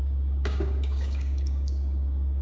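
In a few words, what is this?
water splashing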